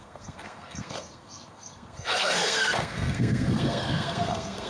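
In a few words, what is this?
RC truck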